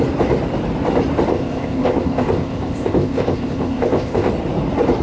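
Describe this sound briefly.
Passenger train passing at speed.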